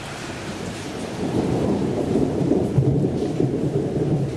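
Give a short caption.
Thunderstorm: steady rain with two long, low rolls of thunder.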